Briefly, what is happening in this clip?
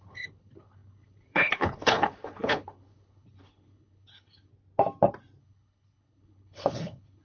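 A handheld inkjet marker and a metal guide plate being handled.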